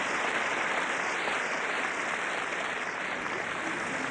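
A crowd applauding, steady dense clapping at the end of a dance tune.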